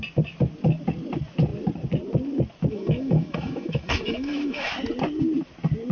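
Rapid patting and tapping of flatbread dough by hand on a large wooden board, about four to six taps a second, with one sharp slap about four seconds in as a sheet of dough goes into the tandır oven. In the second half a repeated low cooing call joins in.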